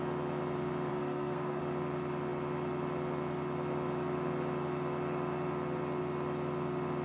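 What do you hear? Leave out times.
Light aircraft's engine and propeller running steadily in cruise flight, heard from inside the cockpit, with no change in pitch.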